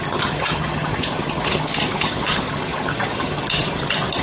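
Metal spoon clicking and scraping against a plastic spice tray and the pot as paprika is scooped and sprinkled in, in irregular light clicks. Under it, the steady bubbling hiss of beef tripe simmering in tomato sauce.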